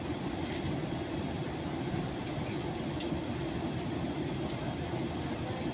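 Steady low rumble of a jet airliner's cabin noise in flight, engine and airflow noise heard from inside the cabin, with a few faint ticks.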